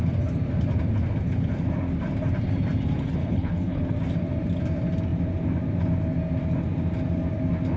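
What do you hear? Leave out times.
Bus engine and tyre noise heard from inside the passenger cabin while driving, a steady rumble with an engine hum that rises and falls slightly in pitch.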